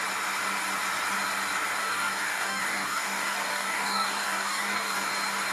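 Cold spark machine running, its fans and blower giving a steady whooshing whir over a constant low hum.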